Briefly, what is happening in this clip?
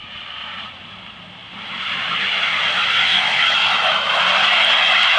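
An old pickup truck driving past on a snow-covered road.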